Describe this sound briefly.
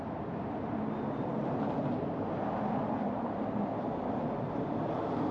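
Street traffic noise from a vehicle passing on a cobbled street.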